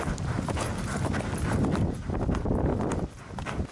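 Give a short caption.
Eventing mare galloping across grass, her hoofbeats a continuous rhythm, heard from the saddle through a helmet-mounted camera's microphone.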